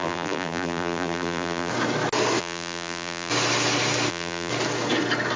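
Drill press motor running steadily while a hole saw cuts a disc out of a plastic cutting board, with a hiss of cutting and a sharp click about half a second in.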